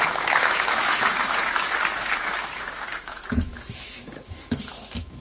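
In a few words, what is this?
applause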